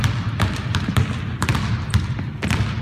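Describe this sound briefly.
Several basketballs being dribbled at once on a hardwood gym floor: a constant, irregular patter of overlapping bounces. Brief high sneaker squeaks on the boards come now and then.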